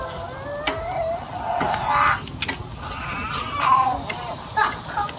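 An animal calling in several drawn-out, gliding cries, with a few light metal clicks of tongs on a charcoal grill grate as the pork is turned.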